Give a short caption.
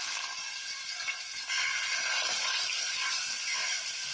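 Chicken pieces frying in hot oil in a frying pan. A few clicks and knocks come first.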